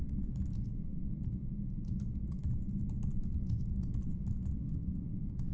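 Typing on a computer keyboard: a run of irregular key clicks as a line of code is entered, over a steady low background hum.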